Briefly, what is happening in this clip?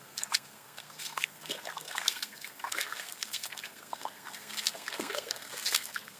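A dog playing in a shallow muddy puddle, its paws and muzzle splashing and sloshing the water in irregular bursts of splashes.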